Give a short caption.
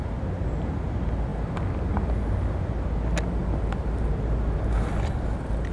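A baitcasting reel clicking a few times as a lure is cast and retrieved.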